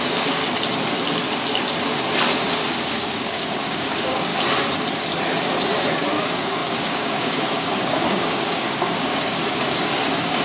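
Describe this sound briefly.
Wrasse fillet frying in hot oil in a non-stick pan: a steady sizzle with a few sharper crackles.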